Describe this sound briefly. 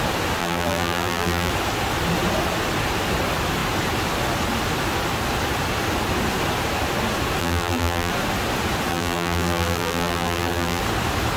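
Rain pouring down steadily, an even, unbroken hiss of falling water.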